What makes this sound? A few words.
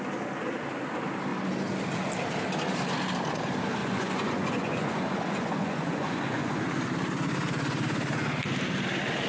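waterfall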